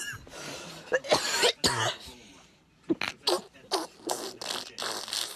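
A man coughing in a fit: a string of harsh coughs with short breaths between them, the loudest about a second in, then a brief pause and a run of shorter coughs.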